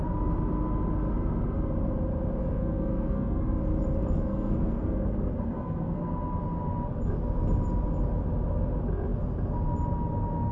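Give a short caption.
Solaris Urbino 12 III city bus under way: its diesel engine running with the whine of its ZF automatic gearbox, the whining tones coming and going and shifting in pitch as the bus changes speed. A few brief knocks sound over it.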